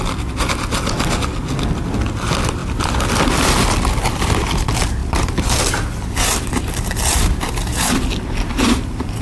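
Plastic snack bag crinkling faintly as the last crumbs are shaken out of it into the mouth, with several sharp crackles of the bag in the second half.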